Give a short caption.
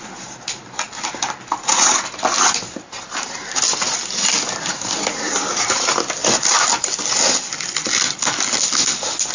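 Cardboard shipping box being opened by hand: irregular crinkling, scraping and tearing of cardboard and packaging in short spells.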